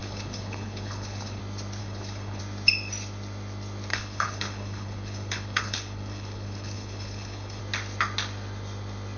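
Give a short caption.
Table tennis ball being bounced before a serve: short runs of sharp clicks, about three at a time.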